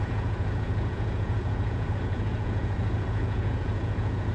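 Tractor diesel engine running steadily close by, with a low, even throb; it is the tractor that holds the big-bag lifting frame while a fertilizer spreader is filled.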